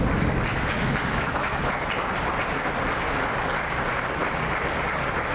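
Congregation applauding, a dense and steady clapping that holds at the same level throughout.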